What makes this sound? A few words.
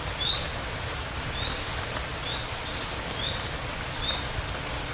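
rain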